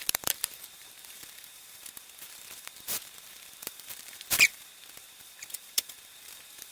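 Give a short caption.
Scattered clicks, knocks and plastic rattles of hands refitting a car's air intake hose and mass air flow sensor.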